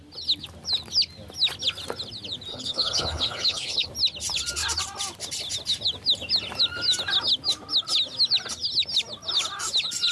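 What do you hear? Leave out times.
A brood of baby chicks peeping nonstop, a dense stream of short, high chirps that fall quickly in pitch.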